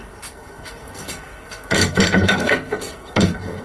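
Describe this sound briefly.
An 18th-century carved oak eight-day longcase clock ticking faintly and evenly.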